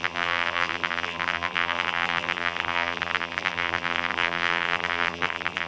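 An audience applauding: steady, dense clapping that starts just as the talk ends.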